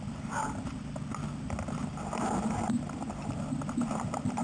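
Rattles, scuffs and scattered sharp clicks from a catch pole with a camera mounted on it as a caught black Labrador is led along on it, over a steady low rumble.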